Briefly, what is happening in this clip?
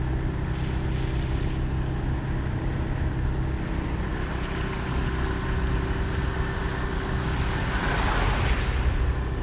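Steady engine and road noise of a vehicle driving along a highway, with a low hum throughout.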